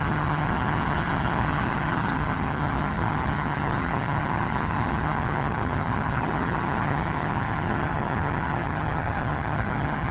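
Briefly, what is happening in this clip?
Steady wash of distant city road traffic.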